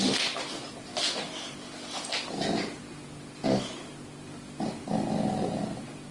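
Boxer dog grumbling and whining in a series of short low vocal sounds, louder at the start, with a longer grumble near the end: the dog asking to be let up onto the sofa.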